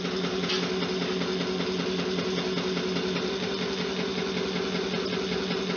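A DIY persistence-of-vision LED fan display spinning at speed: its motor and rotating blades give a steady hum with a fast, even whirr.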